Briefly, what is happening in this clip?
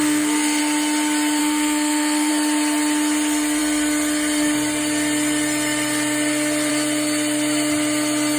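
CNC router spindle cutting 4 mm aluminium sheet: a steady hum at one constant pitch over the hiss of the cut.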